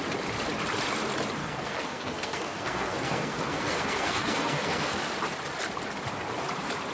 Port Dalhousie East Pier terminus, St. Catharines, ON, Canada - East Pier
The sound of Lake Ontario at the newly-rebuilt Port Dalhousie East Pier (St. Catharines, ON). First we hear the Zoom H2n on the surface of the pier, then amid the rock berm below the pier surface but above the water, then we hear the Aquarian Audio H2a hydrophone about a half meter underwater at 2 close locations. The Port Dalhousie Piers, first constructed in the 1840s at the terminus of the second Welland Canal, extend the mouth of Port Dalhousie harbour on both the east and west banks. The piers were closed for safety reasons in 2015 and re-opened in June 2021.